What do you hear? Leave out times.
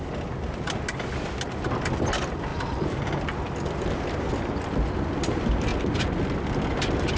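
Road and engine noise heard inside a moving car's cabin.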